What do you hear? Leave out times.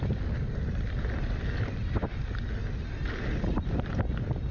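Wind buffeting the microphone while a mountain bike runs fast downhill on a dirt singletrack, with the rumble of knobby tyres and the rattle of the bike over rough ground.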